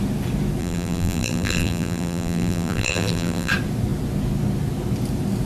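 Metal fork clinking and scraping on a plate while picking up bites of fried egg: a handful of short sharp clinks, the loudest about two and a half seconds in.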